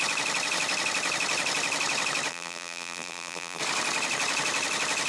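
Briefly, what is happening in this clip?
Brother PR655 multi-needle embroidery machine stitching at speed: a fast, even clatter of needle strokes as it sews a top stitch around an in-the-hoop vinyl key fob.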